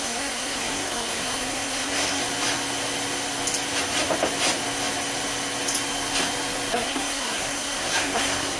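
Dell Optiplex 390 desktop running with its side panel off, its CPU cooler and power-supply fans giving a steady whir with a low hum, with several soft clicks of keyboard keys scattered through, a small cluster about halfway.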